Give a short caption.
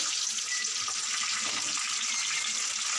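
Air-dried mango pieces sizzling steadily in hot mustard oil in a steel wok on low heat, stirred with a metal spatula that scrapes the pan.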